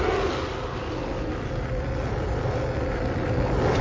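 Steady drone of several approaching biplane engines, slowly growing louder.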